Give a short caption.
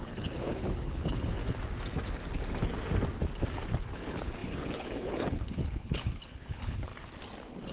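Wind buffeting the microphone, a loud, gusty rumble that swells and drops irregularly.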